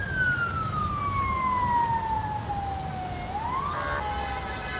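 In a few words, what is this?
siren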